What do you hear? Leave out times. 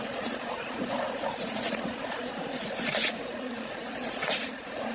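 Kitchen knife slicing a lemon on a wooden cutting board: soft cutting scrapes with a few sharp taps of the blade meeting the board.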